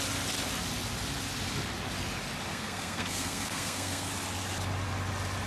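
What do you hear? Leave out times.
City street traffic on a wet avenue: car engines running and passing vehicles.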